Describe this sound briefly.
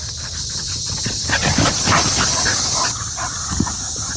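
Dogs at rough play, chasing and wrestling on grass: a 10-week-old Belgian Malinois–Dutch Shepherd cross puppy with older dogs. Their play noises rise in a few louder moments.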